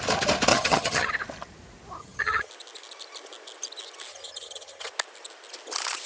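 Frogs croaking in a chorus, a faint rapid pulsing rattle that dips briefly about one and a half seconds in and then carries on.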